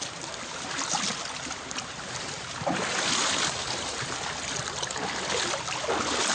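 Shallow river flowing steadily over stones and cobbles, with a few sloshes from someone wading through it in waders.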